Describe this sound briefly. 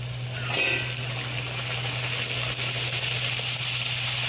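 Pakwan (a maida dough disc) deep-frying in hot oil in a kadhai.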